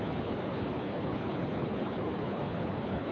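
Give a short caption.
Surf breaking and washing up a sandy beach: a steady, even rush of noise with no distinct breaks between waves.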